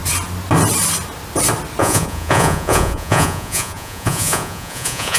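Wooden spatula scraping and stirring gram flour around a stainless steel frying pan in repeated short strokes, as the flour is roasted until brown.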